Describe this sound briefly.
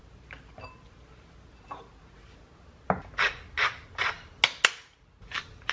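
A utensil clinking and scraping against a ceramic bowl as avocado is mashed, in clusters of quick, sharp taps with quieter stretches between them.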